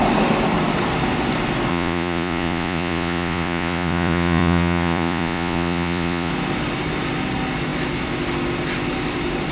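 Colored pencil stroking across drawing paper, light irregular scratching, over a steady background hum and hiss.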